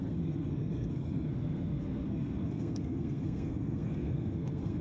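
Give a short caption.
Steady low roar heard inside the cabin of a KLM Boeing 737 on short final approach: its jet engines and the rush of air over the wing with the flaps extended.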